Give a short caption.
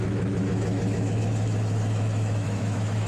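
1971 Pontiac LeMans Sport's 400 cubic-inch V8 idling steadily through its dual exhaust, a deep even hum that holds at one pitch.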